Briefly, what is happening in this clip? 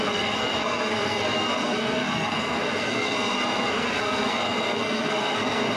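Coal train's steel hopper wagons rolling past on the rails: a steady rumble and rattle of wheels and wagon bodies, with several steady high-pitched tones ringing over it.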